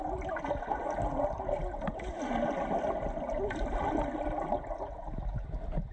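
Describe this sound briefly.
Water gurgling and rushing, muffled as heard from underwater beside a stand-up paddleboard, with scattered small clicks and bubble pops.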